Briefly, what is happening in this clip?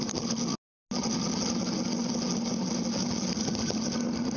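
Steady riding noise from a camera mounted on a moving bicycle: tyre rolling on the path and wind on the microphone, a constant low hum.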